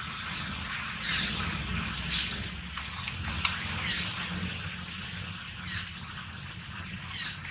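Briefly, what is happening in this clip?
Steady, high-pitched drone of insects in the forest.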